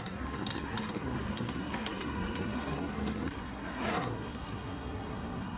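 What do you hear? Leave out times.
Engine of the flatbed tow truck running steadily.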